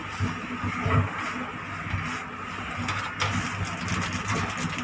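Light plastic clicks and handling noises as spare drone propellers and plastic packaging are moved about on a table, over a steady background hum.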